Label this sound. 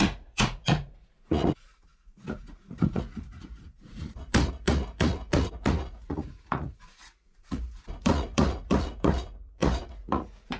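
hammer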